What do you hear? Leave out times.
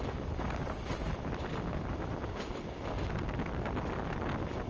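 Steady rushing run of a Trans-Siberian passenger train heard from inside the carriage, with wind buffeting the microphone.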